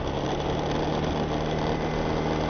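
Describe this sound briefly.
Motorbike engine running at a steady cruising speed along a paved road, with road and wind noise.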